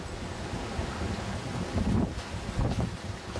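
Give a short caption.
Wind buffeting the microphone of a handheld camcorder: a loud, uneven low rumble that keeps surging and dropping.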